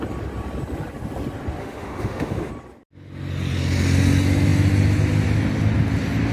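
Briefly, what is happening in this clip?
Outdoor construction-site background noise with scattered knocks and clicks.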